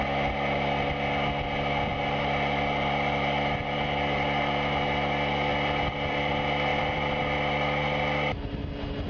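Honda CHF50 Metropolitan 50cc four-stroke scooter engine running at a steady, unchanging pitch while cruising. Near the end the sound cuts abruptly to a rougher, less even mix.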